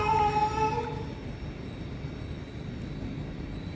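A person's drawn-out, high-pitched voice held for about a second, falling slightly in pitch, then only low background noise.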